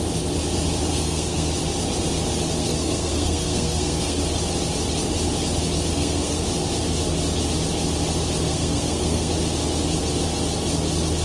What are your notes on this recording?
Air-conditioning noise, Cicadas cry, Zoom H2n MS+XY